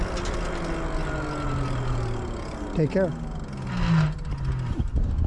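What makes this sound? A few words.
e-bike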